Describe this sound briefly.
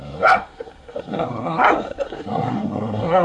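A dog barks sharply at a beeping stopwatch.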